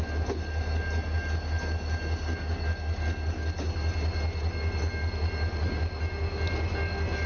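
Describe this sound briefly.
Diesel locomotives CLF6 and GWU004 hauling a grain train slowly while shunting: a deep, pulsing engine throb with scattered wheel clicks. A steady high tone sounds above it.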